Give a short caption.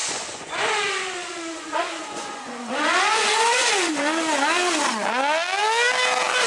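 Racing buggy's engine revving hard on a dirt stage, its pitch climbing and dropping several times as it shifts and lifts off for corners.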